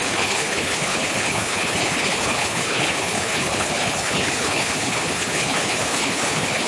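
Water pouring over a concrete pond spillway into churning water below, a steady rush without a break.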